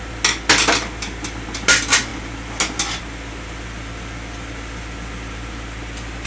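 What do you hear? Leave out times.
Metal hand tools and loose parts clinking and knocking against a Honda BYBA automatic transmission case as it is taken apart, in short irregular clusters of sharp clanks, over a steady shop fan hum.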